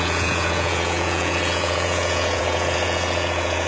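Diesel engine of a John Deere motor grader running steadily under a constant low hum as the machine works across a steep dirt slope.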